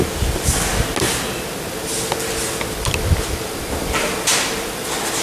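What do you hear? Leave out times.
A few scattered sharp clicks and taps in a quiet room.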